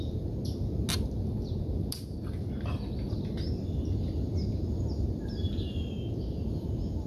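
Birds calling in the mangroves with many short, falling chirps, over a steady low rumble. Two sharp clicks come about one and two seconds in.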